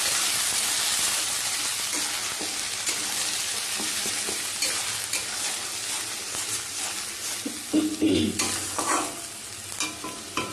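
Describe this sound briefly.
Wet ground spice paste dropped into hot mustard oil in a kadai.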